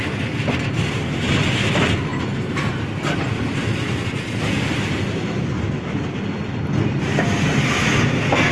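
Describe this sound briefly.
Freight wagons of a container train rolling past at close range: a continuous rumble of steel wheels on rail, with scattered clacks as the wheels cross rail joints.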